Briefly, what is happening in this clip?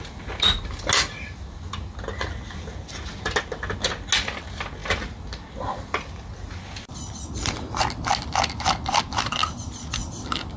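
Sharp plastic clicks and snaps from a plug-in mechanical timer being handled and pushed into a wall socket with a hinged cover.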